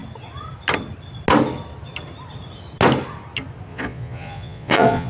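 Hammer blows on a socket held against a valve spring retainer of a VST Shakti 130 DI power tiller's diesel engine, knocking the valve locks loose so the valve spring can come off. Five sharp metallic strikes, irregularly spaced one to two seconds apart.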